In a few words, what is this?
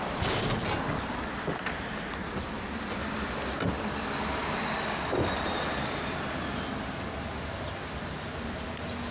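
footsteps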